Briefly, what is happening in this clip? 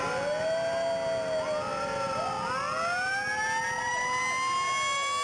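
Several fire truck sirens wailing at once, their overlapping pitches each sliding slowly up and down.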